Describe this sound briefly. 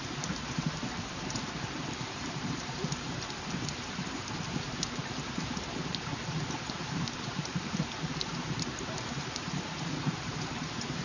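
Water drops falling steadily onto wet rock and leaves: a continuous patter with scattered sharper single drips.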